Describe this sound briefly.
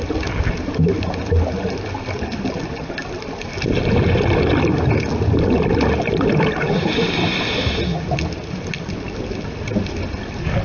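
Scuba diver breathing through a regulator underwater.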